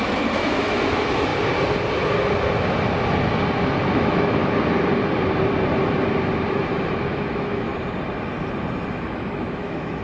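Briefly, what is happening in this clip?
Boeing 747-400 jet airliner on final approach passing low directly overhead, its four engines running loud with a high whine.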